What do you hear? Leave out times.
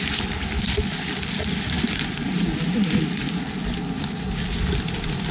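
Irregular crackling of dry twigs and woodland debris being trodden on and handled.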